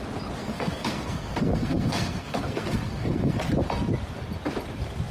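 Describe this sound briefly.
Passenger coaches and a caboose rolling slowly past on jointed track: wheels clicking and clanking irregularly over the rail joints.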